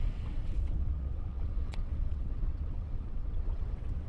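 Strong wind buffeting the microphone in a gusty low rumble. At the very start comes a short whir from the baitcasting reel's spool at the end of a cast, and a single click about two seconds in.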